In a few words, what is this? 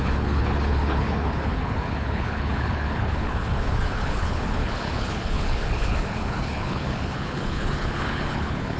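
motorcycle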